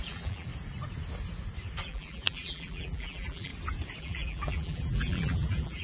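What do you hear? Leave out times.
A flock of young Crazy Cackle Zombie chickens clucking and cheeping, with many short high chirps overlapping, over a steady low rumble.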